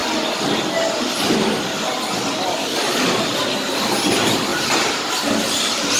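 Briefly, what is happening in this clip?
Several electric radio-controlled short course cars racing on an indoor track, their motors whining high and rising and falling as they accelerate and brake, with occasional sharp knocks.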